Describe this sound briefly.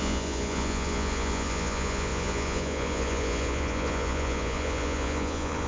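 Diesel engines of a crawler bulldozer and a Zoomlion tracked excavator running steadily as the machines push against a large uprooted tree stump.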